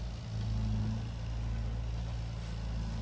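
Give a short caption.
Heavy diesel engines of a bulldozer and dump truck running steadily.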